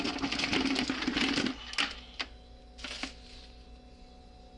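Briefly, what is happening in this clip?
Live blue crabs clicking and scraping against one another and their container.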